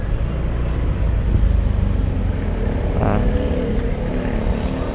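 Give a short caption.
Street traffic noise: a steady low rumble of passing vehicles.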